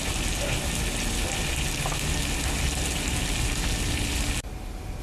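Ground beef frying in a pan with a steady sizzle, which cuts off suddenly near the end.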